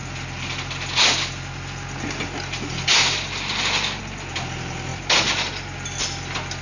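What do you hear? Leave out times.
Hitachi UH035 excavator's diesel engine running steadily while the machine climbs onto a truck bed.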